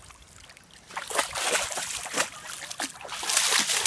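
A puppy splashing in shallow water, pawing and stepping at the small waves: a run of quick splashes that starts about a second in.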